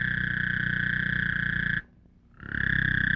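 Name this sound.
drone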